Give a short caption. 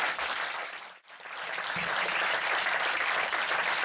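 Audience applauding steadily.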